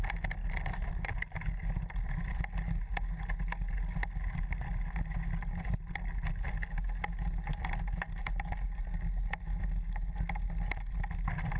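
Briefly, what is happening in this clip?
Mountain bike ridden fast over a dirt forest trail, heard from a camera riding on the bike or rider. A steady low rumble of wind buffeting and tyre noise runs throughout, with frequent small knocks and rattles as the bike jolts over the ground.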